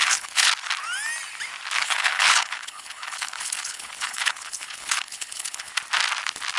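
Crinkling and rustling of vinyl pool sheeting and a paper instruction sheet being handled, in irregular crackly bursts, the loudest about two seconds in. A few short rising squeaks come about half a second in.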